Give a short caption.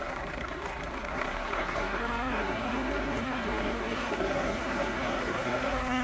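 Heavy construction-vehicle engine sound, dubbed over toy play, running steadily.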